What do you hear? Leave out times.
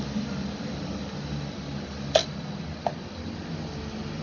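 Steady low mechanical hum or rumble.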